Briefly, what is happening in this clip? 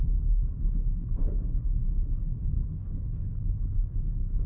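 Steady low rumble of a car driving slowly, heard from inside the cabin: engine and tyre noise.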